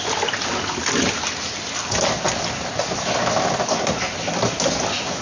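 Cleaning inside a refrigerator: a cloth rubbing on the plastic liner while hard plastic fittings knock and clatter. There are a few sharp knocks, the loudest about half a second in, over a steady hiss.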